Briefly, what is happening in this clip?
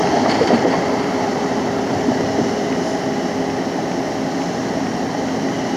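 Fire truck's diesel engine running steadily.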